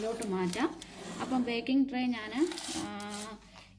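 A woman talking in Malayalam; speech is the main sound throughout.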